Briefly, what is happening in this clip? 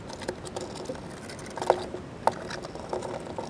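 Hand scrubbing on the bare steel floor pan.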